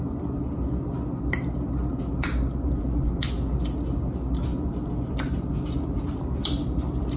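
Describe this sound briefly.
A person eating chicken wings: scattered sharp mouth clicks and smacks from chewing and licking sauce off the fingers.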